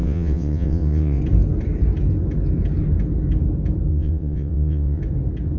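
A car's turn-signal indicator ticking evenly, about three ticks a second, over the low rumble of the car rolling slowly along the road.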